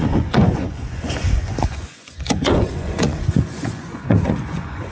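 Rear barn doors of a Ford E-350 van being unlatched and swung open: several sharp latch clicks and clunks spread out over a few seconds, over low rumbling handling noise.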